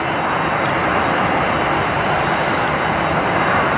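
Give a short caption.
Jet engine noise from an Aeroméxico Boeing 737 touching down and rolling out on the runway.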